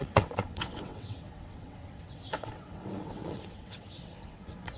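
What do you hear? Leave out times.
Scattered light clicks and taps of hands working a small plastic plant pot and plucking the small leaves off a Portulacaria afra seedling, with faint bird chirps behind.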